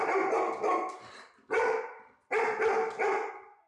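Labrador retriever barking repeatedly in loud, separate barks a second or so apart, each trailing off: defensive barking at a life-size stuffed toy tiger it takes for a threat.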